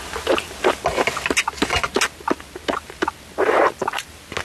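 Irregular small clicks and taps close to the microphone, with a short rustle about a second before the end.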